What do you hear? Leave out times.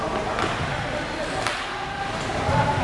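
Players' voices carrying faintly across a large gym during a stoppage in play.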